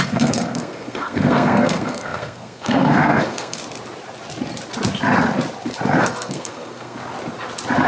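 Two dogs play-growling in short rough bursts as they tug against each other over a stuffed toy, the strongest growl about three seconds in, with scattered light clicks among them.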